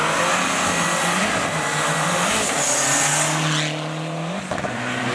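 Lancia Delta rally car's engine pulling hard away from the start, its pitch climbing and dropping with the gear changes, with a steep rise and a sudden drop near the end.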